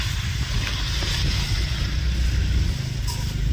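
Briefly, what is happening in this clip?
New Holland 3630 tractor's diesel engine idling steadily, with wheat seed pouring out of a sack into the seed drill's metal hopper.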